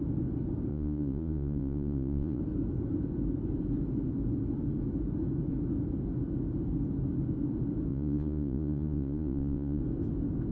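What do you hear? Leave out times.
Steady cabin noise inside a Boeing 737-700 in descent: the low, even drone of its CFM56-7B turbofan engines mixed with the rush of air past the fuselage.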